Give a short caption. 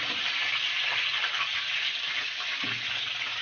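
Chicken pieces sizzling steadily as they fry in oil in an iron kadai, with scattered clicks of a steel spatula against the pan.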